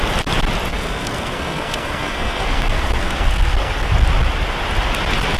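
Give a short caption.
Wind buffeting the nest camera's outdoor microphone.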